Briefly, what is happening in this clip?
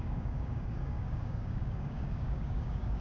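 Steady wind rumble on the microphone and city traffic noise while riding an electric scooter.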